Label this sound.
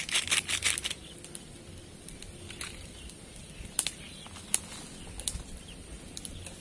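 rustling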